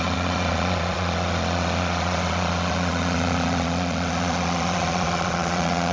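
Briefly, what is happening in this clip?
Case CX330 excavator's Isuzu six-cylinder turbo diesel running at a steady pitch while the machine swings and tracks.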